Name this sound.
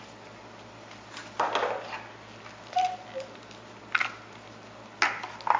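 ice cube tray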